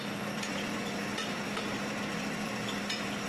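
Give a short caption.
Metal-spinning lathe running with a steady hum while a long hand-levered spinning bar is pressed against the rotating sheet-metal dome, giving a continuous scraping, hissing rub that swells and eases as the tool works the metal.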